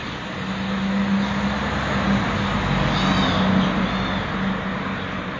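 A steady low mechanical hum under a rush of noise that swells over a few seconds and then eases, with a few short high bird-like chirps near the middle.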